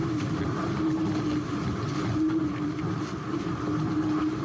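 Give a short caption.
Hobie 18 catamaran hull slicing through choppy water at about 18 mph: a loud, steady rush of water and spray.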